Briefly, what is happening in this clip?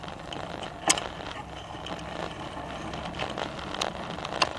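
Bicycle riding on a paved trail, with a steady run of ticking and clicking from the drivetrain and sharp rattles over bumps.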